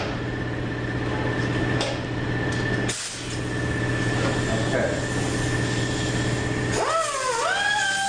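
Small grinding wheel cutting down protruding bolt ends on a steel automatic-transmission clutch drum. About seven seconds in, a high whine starts, glides up and settles as the wheel bites the metal, over a steady hum.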